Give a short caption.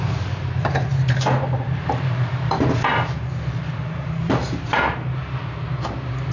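Glazed clay dizi pots being set down and shifted, knocking and clinking against one another and on a metal surface in irregular sharp knocks, over a steady low hum.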